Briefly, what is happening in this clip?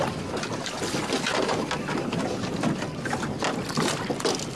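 Wind and water noise around a small fishing boat, with scattered clicks and knocks from a baitcasting reel and rod as a hooked fish is played to the boat.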